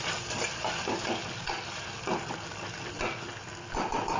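Onions, herbs and ginger-garlic paste sizzling in hot oil in a small aluminium pressure cooker while a metal spoon stirs them, scraping and clicking against the pot now and then, with a quick run of knocks near the end. The paste is being fried until its raw smell goes.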